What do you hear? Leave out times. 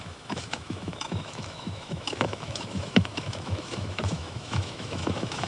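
Several horses walking at a slow pace, their hooves clopping in an uneven, overlapping rhythm.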